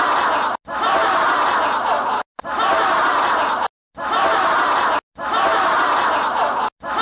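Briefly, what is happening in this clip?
A group of people laughing mockingly, in a rapid string of about eleven short laughter clips, each cut off abruptly by a brief dead silence before the next begins.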